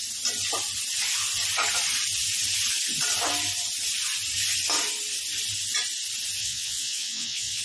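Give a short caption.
Onion, peanuts and diced carrot sizzling in oil in a metal kadhai.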